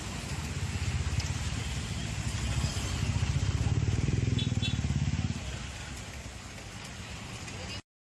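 Motorbike engine running close by in slow traffic on a flooded road. It gets louder about three seconds in, eases off after about five and a half seconds, and the sound cuts off abruptly near the end.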